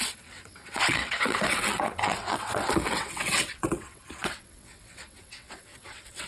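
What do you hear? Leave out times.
Cardboard gift box being opened by hand.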